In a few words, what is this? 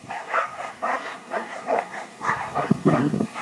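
dog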